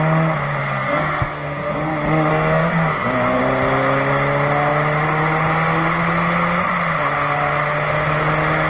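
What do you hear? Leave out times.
Kawasaki Ninja 1000's inline-four engine under hard acceleration, its pitch climbing and dropping back several times as it shifts up through the gears, over heavy wind rush on the microphone.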